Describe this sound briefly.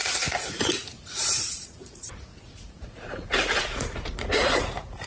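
Hands handling a silicone pop-it zipper purse, making scratchy rustles and crackles in several short bursts.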